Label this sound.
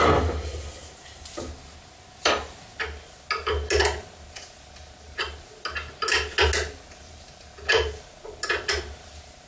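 ratchet wrench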